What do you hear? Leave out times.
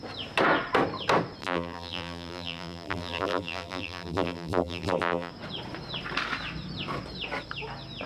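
Chickens peeping and clucking in many short falling chirps, over irregular sharp knocks and taps on wood. A steady high whine runs underneath.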